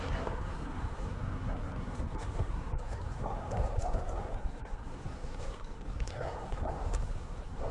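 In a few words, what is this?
dog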